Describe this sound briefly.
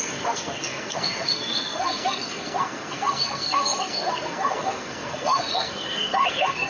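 Sheep bleating several times in quavering calls over background bird chirps.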